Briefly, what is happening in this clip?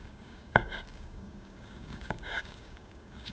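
Kitchen knife slicing a peeled banana on a wooden cutting board.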